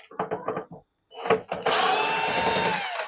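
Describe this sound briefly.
Electric screwdriver backing out the screws of a TV's plastic back cover, in five short runs, each ending in a falling whine as the motor stops. Short clicks and knocks come between the runs as the screws are handled.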